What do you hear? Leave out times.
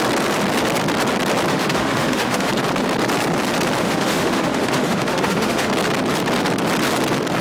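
36 Skater catamaran powerboat running across open water.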